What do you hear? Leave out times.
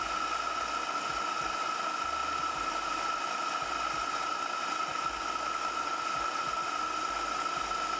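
Countertop food processor running steadily with a high motor whine, chopping nuts and dates into a sticky crust dough.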